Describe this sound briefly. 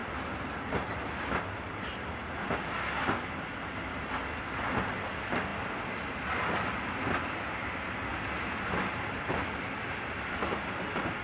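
A freight train of rail tank wagons rolling slowly past, steady wheel-on-rail rumble with regular clickety-clack knocks as the wheelsets cross rail joints.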